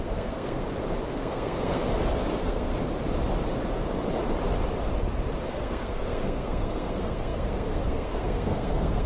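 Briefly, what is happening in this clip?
Strong wind buffeting the microphone, heavy low rumble that swells and eases in gusts, over the steady wash of surf and waves breaking in rough, choppy water.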